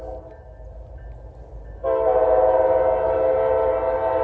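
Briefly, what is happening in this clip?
Horn of an approaching CSX freight train's lead diesel locomotive, a GP40-3, blowing two long blasts.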